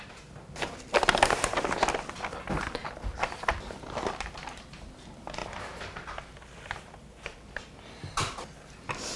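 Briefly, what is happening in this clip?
Wooden rolling pin knocking and bumping on a countertop while pie-crust dough is rolled up onto it over parchment paper.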